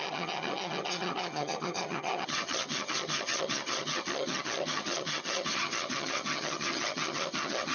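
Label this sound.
file and hand saw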